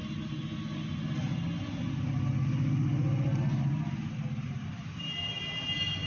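Low engine rumble that swells to its loudest about two and a half seconds in and then fades, like a motor vehicle passing. A brief higher-pitched tone sounds about five and a half seconds in.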